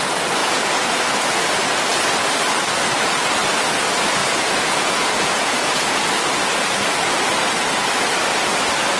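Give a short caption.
Steady, even rushing noise that does not change, like running water.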